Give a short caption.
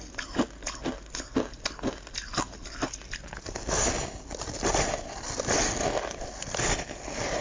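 Close-miked biting and chewing of packed chunks of frozen shaved ice.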